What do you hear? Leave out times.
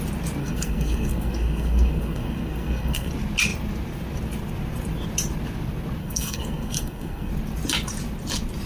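Close-miked chewing and biting of boiled kailan (Chinese broccoli) leaves dipped in sambal.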